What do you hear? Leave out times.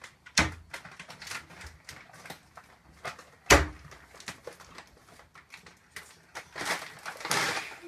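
Kitchen cupboard doors and their contents knocking and clattering, with rustling, as the cabinets are searched by someone kneeling on the counter. Three sharp knocks stand out.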